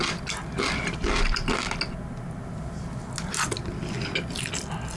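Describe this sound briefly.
A person chewing and biting large-shrimp nigiri sushi, with many sharp, irregular wet mouth clicks through the chewing.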